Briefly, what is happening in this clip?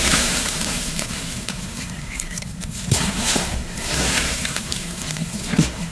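Gloved hands pressing and squeezing powdery reformed gym chalk topped with charcoal powder: a soft, continuous crunching rustle, broken by three sharp thuds as the hands pat down into the powder.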